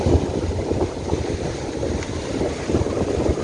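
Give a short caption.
Strong gusty wind buffeting the microphone, over the rush of surf breaking on the shore.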